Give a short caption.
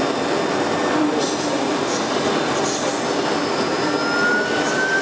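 Double-head CNC router with air-cooled spindles running steadily while routing a board.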